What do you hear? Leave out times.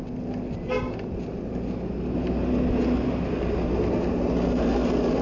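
Street traffic heard while riding a bicycle: a steady motor-vehicle engine hum.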